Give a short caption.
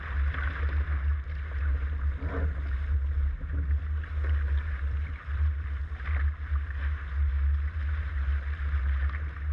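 Continuous rumble of wind buffeting the camera's microphone over a steady hiss of water rushing past a sailing catamaran's hull at speed, with occasional faint splashes.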